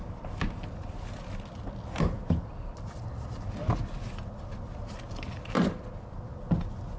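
Irregular knocks and clunks from hands working on a car's rear seat and its frame, about seven sharp ones with the loudest a little after five and a half seconds in, over a low steady hum.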